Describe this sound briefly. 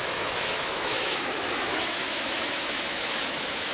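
High-pressure water jet from a pressure-washer wand spraying the side of a semi trailer.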